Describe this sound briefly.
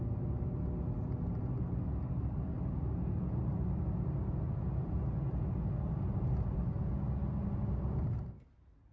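Citroen C1's 1.0-litre three-cylinder 1KR engine pulling hard under load in third gear uphill, heard from inside the cabin. Its note climbs steadily in pitch as the car accelerates.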